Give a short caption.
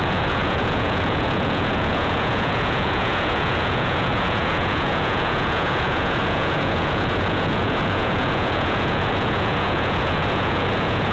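Steady, loud rushing noise of airflow and the propeller motor, picked up by the onboard camera's microphone of an RC plane in flight.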